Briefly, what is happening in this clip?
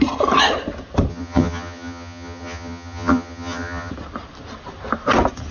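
Yellow 12/2 NM-B electrical cable being handled and fed down into a wall cavity.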